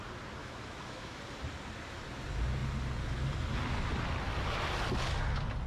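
Water rushing over a creek crossing. About two seconds in, the low rumble of a 4x4's engine joins it, and the water noise swells louder before cutting off suddenly just before the end.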